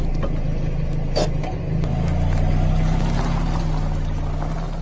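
Car engine running low and steady as the car rolls slowly over objects, with scattered small crackles of things being crushed under the tyre and one sharp snap about a second in.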